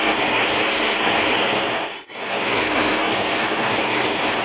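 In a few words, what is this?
rain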